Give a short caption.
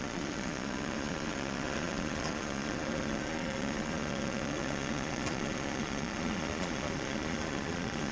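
Engine running at a steady speed.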